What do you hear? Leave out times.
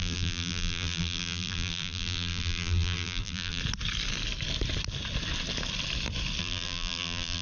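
Wood campfire of split logs burning, with steady hissing and frequent sharp crackles and pops over a low rumble.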